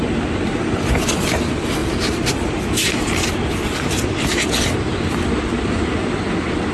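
Book pages rustling as they are handled and turned, a few short rustles, the loudest a little under halfway, over a steady low hum.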